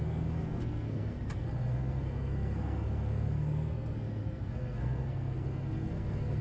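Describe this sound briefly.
Semi truck's diesel engine running under way, heard from inside the cab, a steady low drone whose pitch rises and falls a few times.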